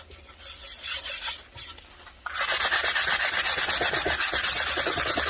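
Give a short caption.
Sanding sponge rubbed back and forth by hand over hardened brown CA glue filling knot holes in a wooden board, smoothing the fill flush.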